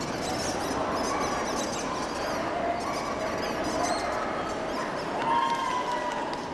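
Dogs barking and yipping over the steady chatter of a crowd in a large hall, with one louder, drawn-out call about five and a half seconds in.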